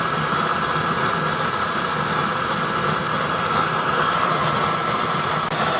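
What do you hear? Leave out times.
Used-oil stove burning under forced air: a 12-volt high-speed blower running with a steady whine, mixed with the rushing of the oil flame at the coupling-reducer nozzle.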